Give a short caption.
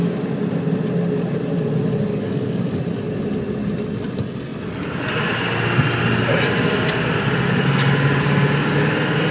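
1999 Ford F-350's 7.3-litre Powerstroke turbo-diesel V8 heard from inside the cab while driving, a steady engine drone under road noise.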